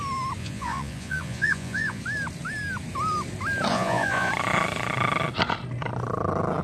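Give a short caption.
Dog whining.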